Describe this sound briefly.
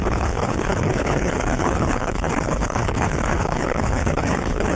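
Loud, unbroken wind rush on the microphone of a camera mounted on a moving motorcycle.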